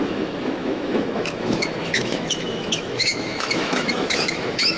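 Badminton rally: sharp racket strikes on the shuttlecock and short squeaks of shoes on the court, coming thick and fast from about one and a half seconds in, over a low murmur from the arena crowd.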